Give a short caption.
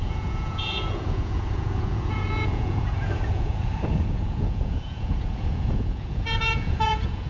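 City road traffic heard from a moving vehicle: a steady low rumble of engine, tyre and wind noise.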